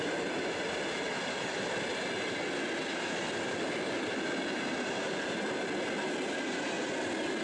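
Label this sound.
passenger train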